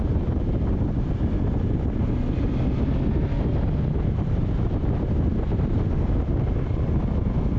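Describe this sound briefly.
BMW S1000XR's inline-four engine running under way.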